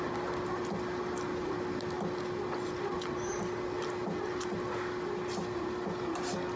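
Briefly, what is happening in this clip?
Metal spoon and fork clicking and scraping against a plate while eating, with soft chewing, over a steady low hum.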